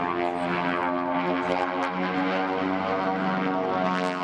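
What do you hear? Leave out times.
Beech 18's twin Pratt & Whitney R-985 radial engines and propellers droning loudly through an aerobatic manoeuvre, the pitch slowly sagging and rising as the plane climbs and turns.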